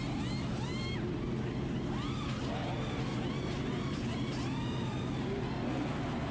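NASCAR stock-car V8 engines running on pit road: a steady heavy rumble, with engine notes rising and falling one after another.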